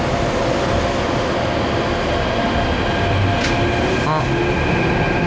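Keikyu 1500 series electric train with a Mitsubishi IGBT-VVVF inverter, heard from inside the car while running: steady rolling noise under a motor whine. There is a sharp click about two-thirds of the way through, and the motor tone begins to rise in pitch near the end.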